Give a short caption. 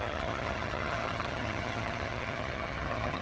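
Small crawler bulldozer's diesel engine running as it works, its pitch rising and falling in slow sweeps.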